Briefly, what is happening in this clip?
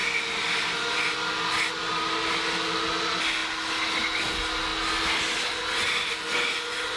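Car wash vacuum running steadily with a fixed whine, its nozzle drawn over a fabric convertible top.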